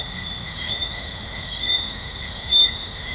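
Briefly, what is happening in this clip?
Jamaican treefrogs calling at night.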